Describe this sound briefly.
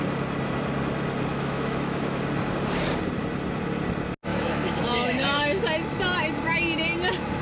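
Tuk-tuk engine running at road speed, heard from inside the open cabin with wind and road noise.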